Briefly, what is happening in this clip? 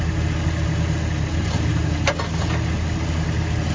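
Earth Force EF1D mini backhoe's diesel engine running steadily while the machine is driven.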